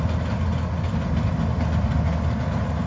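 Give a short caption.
Ford farm tractor engine running steadily as it pulls a hay mower-conditioner across a field.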